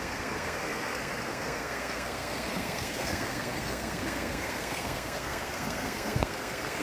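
Shallow river rushing steadily over a rocky bed, rock ledges and stones. A brief low bump about six seconds in.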